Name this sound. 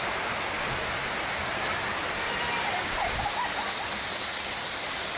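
stream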